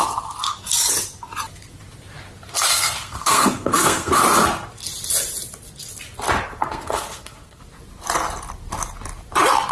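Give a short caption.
Slime being worked by hand with clay mixed in: irregular bursts of wet squishing and crackling, broken by a few sharp pops.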